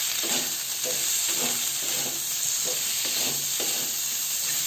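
Potato and pointed gourd pieces sizzling in hot oil in a metal kadhai, with a wooden spatula repeatedly stirring and scraping them against the pan.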